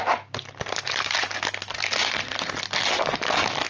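A Yu-Gi-Oh! booster pack's foil wrapper crinkling in the hands and being torn open, a dense crackle that grows loudest near the end.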